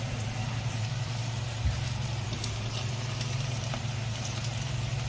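Breaded chicken wings deep-frying in hot oil in a wok: a soft sizzle with scattered small crackles, over a steady low hum. A single low thump about two seconds in.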